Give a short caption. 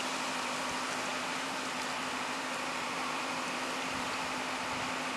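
A boat's engine running steadily, a constant low hum under a wash of wind and sea noise.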